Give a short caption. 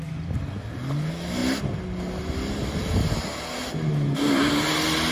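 Jeep Wrangler engine revving under load on a muddy trail.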